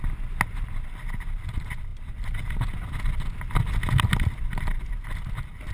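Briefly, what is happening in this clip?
Mountain bike descending a rough dirt singletrack: wind rushing over the microphone with constant rattling and knocking from the bike over the bumps.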